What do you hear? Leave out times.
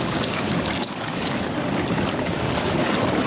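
Waves washing and splashing against the jetty rocks, with wind buffeting the microphone, a steady rushing noise throughout.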